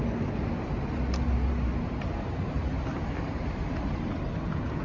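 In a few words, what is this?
kitchen machinery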